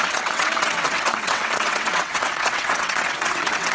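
A large auditorium audience applauding steadily, with a few voices faintly heard through the clapping.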